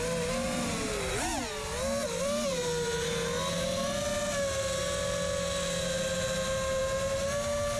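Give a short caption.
FPV quadcopter's electric motors and propellers whining, the pitch constantly rising and falling with the throttle.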